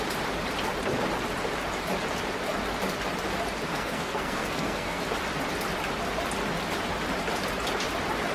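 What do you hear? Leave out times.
Steady rain falling on broad leaves and garden plants: a dense, even hiss with frequent sharp ticks of single drops landing close by.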